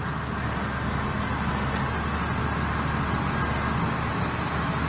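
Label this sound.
road traffic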